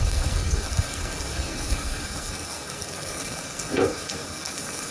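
Chicken and vegetable broth simmering in a metal wok with a steady sizzling hiss. One sharp knock about four seconds in, with a couple of faint ticks after it.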